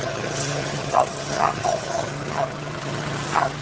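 Two-stage snowblower's engine running steadily, with a dog giving about six short barks over it from about a second in.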